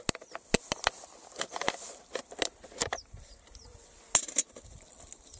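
Wire-mesh fish trap being handled and emptied of small fish into a metal pail: a dozen or so irregular sharp clicks and light knocks, scattered through the whole stretch.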